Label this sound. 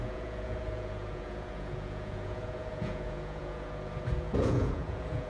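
hum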